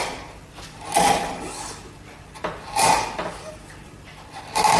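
Sharp bench chisel pushed by hand down through wood, removing waste short of a gauge line: four crisp cuts a second or two apart, each a sudden crunch of severed fibres that quickly fades.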